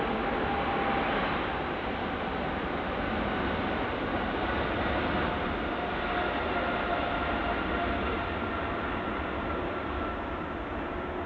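Boeing 777-300ER's two GE90-115B turbofans at takeoff thrust during the takeoff roll: steady engine noise with faint whining tones that slowly drop in pitch as the jet passes.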